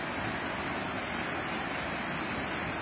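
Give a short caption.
Water pouring through the open gates of a dam spillway and crashing into the basin below: a loud, steady rushing noise.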